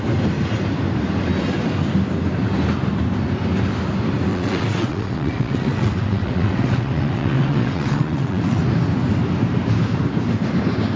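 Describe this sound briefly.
Double-stack intermodal freight train rolling past close by: a steady, loud rumble of steel wheels on rail, with the clickety-clack of wheels over rail joints.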